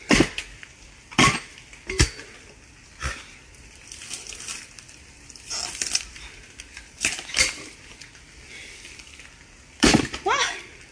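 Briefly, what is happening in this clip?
Axe blows splitting a log, each a sharp wooden crack.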